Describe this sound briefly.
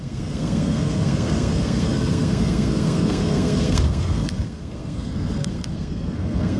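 Boeing 737 heard from the cabin over the wing during its landing rollout: a loud, steady roar of the engines, in reverse thrust, and the rush of the runway.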